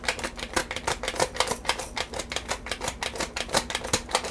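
Stainless steel pepper mill twisted by hand, grinding black peppercorns with a rapid, even run of crunching clicks that stops near the end.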